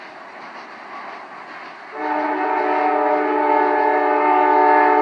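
Multi-chime air horn of a CN SD75I diesel locomotive sounding one long blast. The blast starts abruptly about two seconds in, over the faint rumble of the approaching train.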